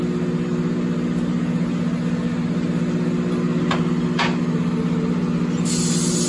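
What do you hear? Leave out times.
Sunbeam countertop microwave oven running with a steady hum.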